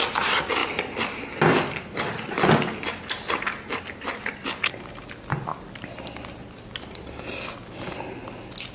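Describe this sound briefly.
Close-miked chewing and biting: a man eating mouthfuls of rice with braised beef ribs. Wet mouth sounds run throughout, with a few louder slurping bursts and scattered clicks of chopsticks and a metal spoon against a ceramic bowl.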